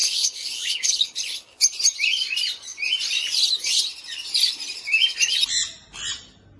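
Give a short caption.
A group of peach-faced lovebirds chattering together in rapid, high, shrill chirps, in stretches broken by brief pauses, with a flutter of wings.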